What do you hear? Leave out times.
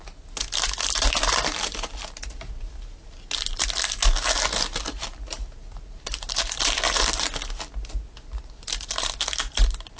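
A stack of glossy trading cards sliding and rustling against each other as they are handled through one by one.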